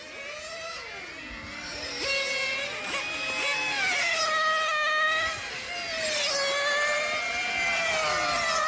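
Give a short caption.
Several nitro-engined RC race cars running flat out through a banked curve, their small engines screaming. The pitch rises and falls in waves as one car after another passes at speed.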